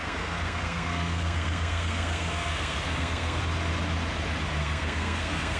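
Class 142 Pacer diesel multiple unit pulling out, its underfloor diesel engines running under power with a strong steady low hum over a broad rush of wheel and track noise as the carriages roll past. The sound grows a little louder about half a second in and then holds.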